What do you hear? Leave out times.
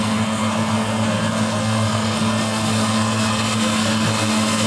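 Tractor diesel engine under load driving a SIP triple mower combination, the spinning cutter units and engine making a steady machine hum.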